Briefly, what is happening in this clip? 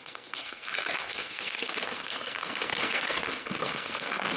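Cardboard lens box, plastic bubble-wrap packaging and a paper instruction leaflet being handled during unboxing: irregular crinkling and rustling with sharp clicks and taps.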